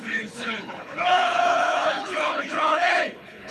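Football supporters chanting together in unison, with a long drawn-out note about midway through.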